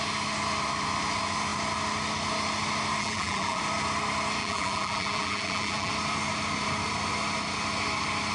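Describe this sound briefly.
Fire engine's engine running steadily at the scene, driving its pump to supply the hose lines, with a constant hum.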